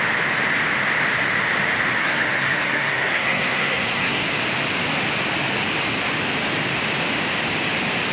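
Water pouring over a weir wall into churning white water below: a loud, steady rush.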